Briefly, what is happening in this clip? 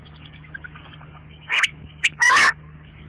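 Female common quail calling over and over with short, loud calls.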